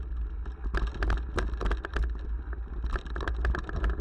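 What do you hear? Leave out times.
Mountain bike riding fast down a rough dirt trail, recorded on a sports action camera: a steady low wind rumble on the microphone, tyre noise on the dirt, and constant rattling and knocking of the bike and camera mount over bumps.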